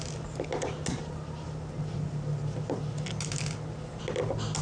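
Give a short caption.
Scattered light clicks and taps as small screws are taken out of a black plastic relay box lid and set down on a wooden table, with small handling rustles over a steady low hum.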